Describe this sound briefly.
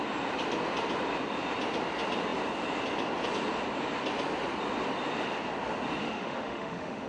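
Railway sounds at a station platform: a steady electrical hum from a standing train.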